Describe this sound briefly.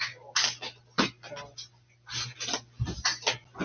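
Trading cards being gathered up, slid across the playmat and shuffled: a run of short, irregular rustles and clicks, over a low steady hum.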